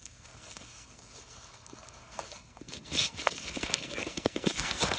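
Rustling of packaging and a run of small clicks and knocks as a small boxed item is handled and drawn out of a padded plastic mailer, mostly in the second half.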